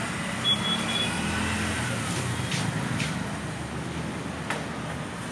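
Road traffic noise, with vehicle engines running and one vehicle passing about one to two seconds in. A few sharp clinks of a steel plate on a steel counter come near the middle.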